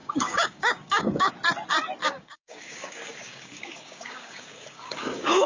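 A quick run of short, sharp calls, about four a second, then a small dog falling into a swimming pool with a splash, followed by people laughing and shouting.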